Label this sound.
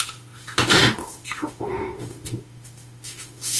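tape runner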